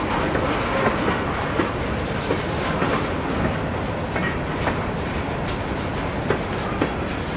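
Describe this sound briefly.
Freight cars rolling slowly past: a steady rumble of steel wheels on rail, with scattered sharp clicks as wheels pass over the rail joints.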